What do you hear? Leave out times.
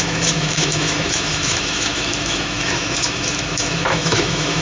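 Outer leaves of a raw artichoke being snapped off by hand: scattered faint crisp snaps and leafy rustles, with a faint steady hum underneath.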